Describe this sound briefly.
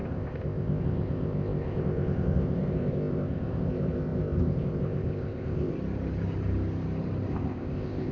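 Jet boat's engine running steadily at speed, heard from on board as a continuous drone.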